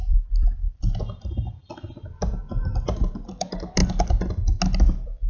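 Computer keyboard typing: a run of irregular key clicks as a short phrase is typed, busiest in the middle and latter part.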